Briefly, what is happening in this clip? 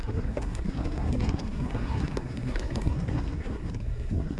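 Mountain bike descending a rough dirt trail: wind buffeting the chest-mounted microphone, tyres rolling over dirt and stones, and many small knocks and rattles from the bike over the bumps.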